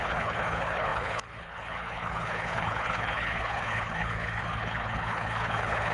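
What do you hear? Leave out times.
Bell 412 helicopter running steadily, with a low rotor drone under a loud turbine hiss.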